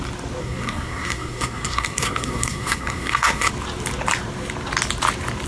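Hard homemade slime being kneaded and squeezed by hand as body lotion is worked in to soften it, giving faint scattered clicks and crackles, with one louder pop a little past halfway.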